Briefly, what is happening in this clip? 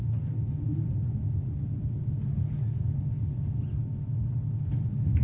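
A loud, steady low rumble, with a few faint taps scattered through it.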